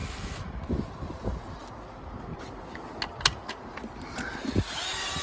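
Scattered light clicks and knocks of screws and plastic seat parts being handled, then a DeWalt cordless screwdriver running steadily near the end as it backs out the seat bolts of an electric unicycle.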